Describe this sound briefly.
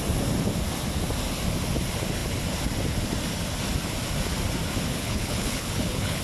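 Waterfall water rushing through a narrow rock chute and pouring over the brink of Basaseachi Falls, a steady, even rush.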